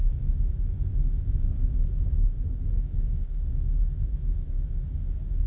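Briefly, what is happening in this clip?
Low rumble of a car driving slowly, heard from inside the cabin.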